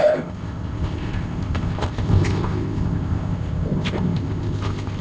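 Boat engine running steadily, a low even hum. A short loud sound falling in pitch comes right at the start, and a few sharp clicks follow later.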